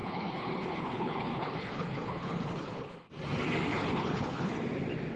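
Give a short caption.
Highway traffic going past.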